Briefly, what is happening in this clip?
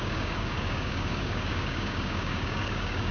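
A diesel semi truck engine idling steadily, used as the booster for jump-starting a pickup with a dead battery.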